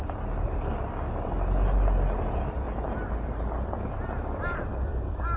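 Hyundai Staria camper van rolling slowly over gravel: a low rumble with the crunch of tyres on loose stones, and wind on the roof-mounted microphone. A few short squeaky chirps come in the second half.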